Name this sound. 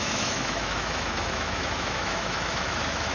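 truck engine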